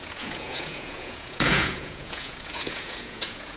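A single sharp knock a little under one and a half seconds in, dying away over about half a second, with a few faint small ticks after it.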